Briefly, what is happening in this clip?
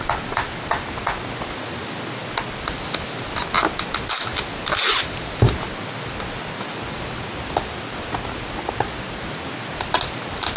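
Hands handling a plastic Blu-ray case and its slipcover: scattered light clicks and taps.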